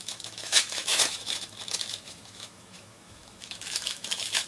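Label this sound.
card pack wrapper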